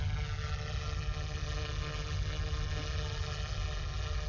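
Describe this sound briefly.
Flywing FW200 V2 electric RC helicopter's rotors and motor whirring with a steady buzz of several tones as it lifts off the grass and climbs into a hover. A low wind rumble on the microphone runs underneath.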